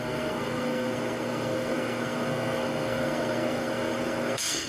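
Ceiling-mounted bathroom heater unit running with a steady hum and whoosh. About four and a half seconds in there is a sharp click and the running sound stops.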